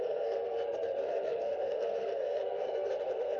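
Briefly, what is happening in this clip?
Steady static hiss from an amateur radio transceiver's speaker with the squelch open and no station coming through: receiver noise while tuned and waiting for the ISS signal.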